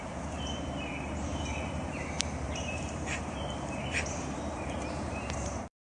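Small birds chirping in short repeated notes over a steady low rumble, with a few sharp light clicks in the middle; the sound cuts off suddenly near the end.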